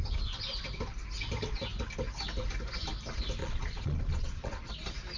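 Diesel being poured from a plastic jug into a diesel heater's plastic fuel tank.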